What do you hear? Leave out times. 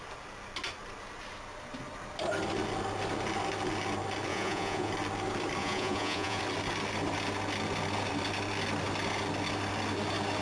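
A few clicks from the switch being handled.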